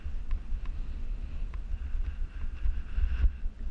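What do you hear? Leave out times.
Wind buffeting the microphone of a GoPro action camera on a moving bicycle, a loud, uneven low rumble.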